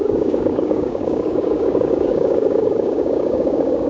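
Sendaren (humming bow) of a large babon angkrem kite droning in the wind: a steady, buzzing hum with a rapid flutter.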